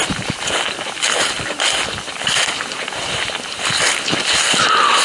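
Footsteps on the ground: a few irregular soft steps and rustles as a person walks slowly forward, with faint hiss.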